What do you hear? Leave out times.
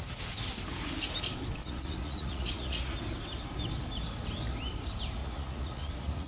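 Several small birds calling and singing: chirps, short trills and rapid runs of repeated notes, one after another.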